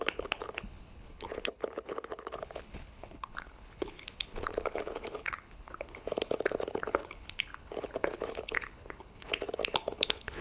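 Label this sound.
hairbrush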